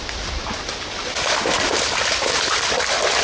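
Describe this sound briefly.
A dog running and splashing through shallow water on a flooded trail.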